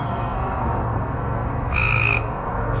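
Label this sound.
frogs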